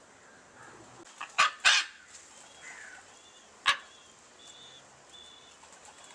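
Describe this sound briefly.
Three short, loud, harsh sounds.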